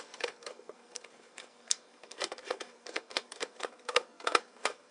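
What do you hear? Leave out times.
Handling noise as a Roland TR-505 drum machine's plastic case is turned over and taken apart: irregular clicks, knocks and short clattering rattles against a wooden table.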